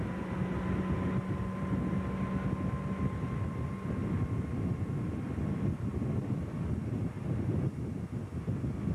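Motorboat engine running steadily at towing speed, heard from on board, mixed with wind buffeting the microphone and rushing water. The engine's steady hum weakens a little about three seconds in.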